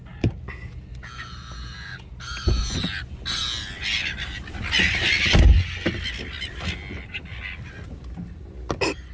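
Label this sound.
gull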